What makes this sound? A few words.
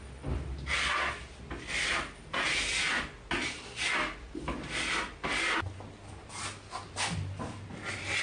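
spatula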